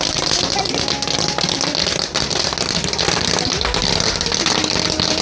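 Hundreds of paper roll caps for toy cap guns burning in one heap, going off in a fast, continuous crackle of small pops.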